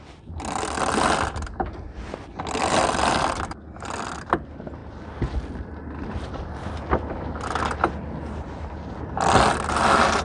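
Jib sheet hauled in around a sailboat's self-tailing winch in several pulls of about a second each, the winch ratchet clicking, with a few sharp clicks in between, as the roller-furling jib is unrolled.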